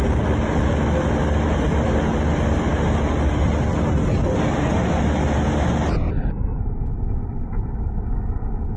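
Comfort Zone heater's fan running: a steady whoosh of moving air with a low motor hum.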